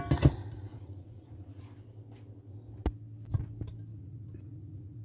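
Stainless steel saucepan knocked down onto a glass-ceramic cooktop: a quick clatter of several knocks with a brief metallic ring at the start. Two single light knocks follow about three seconds in, over a steady low hum.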